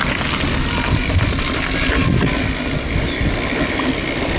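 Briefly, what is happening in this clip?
Wind buffeting the microphone and road noise on a moving ride, a rough, uneven low rumble with scattered light clicks and rattles.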